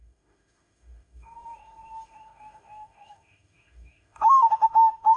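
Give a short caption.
Zebra dove (perkutut) cooing.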